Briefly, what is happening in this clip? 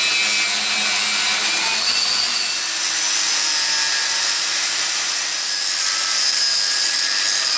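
Angle grinder grinding titanium tongs clamped in a vise, its motor whine wavering as it bites into the metal.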